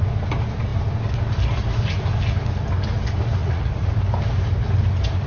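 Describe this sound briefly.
Wooden spoon stirring thick ground-meat sauce in a metal pan.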